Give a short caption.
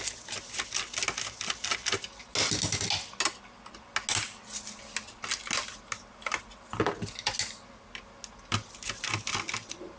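Scattered small clicks, taps and scrapes of a screwdriver, tweezers and plastic laptop parts being handled while cables are unplugged and the cooling fan is unscrewed and lifted out, with a few sharper knocks.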